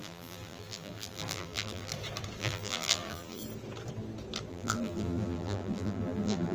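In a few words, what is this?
plastic lids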